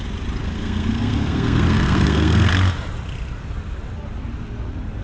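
A motor vehicle accelerating on the street, its engine rising in pitch and growing louder, then cutting off abruptly about two and a half seconds in. Steady city street noise follows.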